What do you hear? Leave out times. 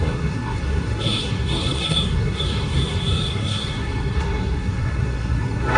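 Road traffic.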